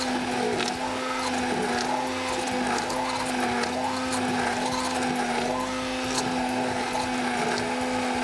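Electric blender running steadily, puréeing cooked cherries into a sauce; a continuous motor hum at an even pitch.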